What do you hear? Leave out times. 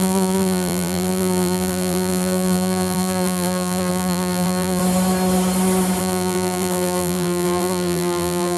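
Electric random orbital sander running steadily on a wooden door, a hum with a hiss of sandpaper on wood.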